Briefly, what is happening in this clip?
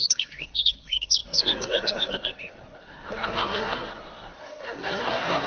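Songbirds chirping in quick, rapid calls.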